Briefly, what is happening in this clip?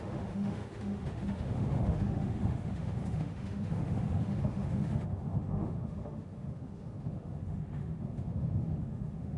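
Thunderstorm: a steady hiss of rain with low, rolling thunder rising and falling in loudness.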